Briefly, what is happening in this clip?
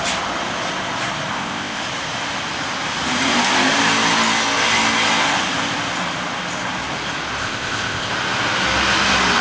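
Street traffic.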